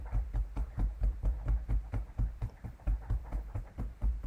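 Fingertips tapping an EFT point on the body through clothing: a fast, even patter of soft, muffled thuds, about five a second.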